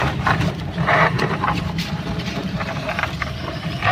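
Toy bus pushed by hand along a wooden plank: its wheels give a low rolling rumble, with scattered clicks and knocks. Short rasping scrapes come about a second in and again near the end.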